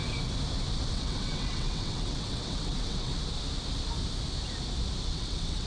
Fugang, Taoyuan County - train runs through
Cicada and bird sound, train runs through, Traffic sound